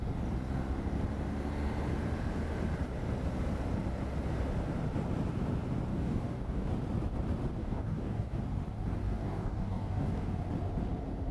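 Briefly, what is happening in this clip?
Heavy wind rush on the microphone over the running liquid-cooled boxer twin of a 2016 BMW R1200 GS Adventure at road speed.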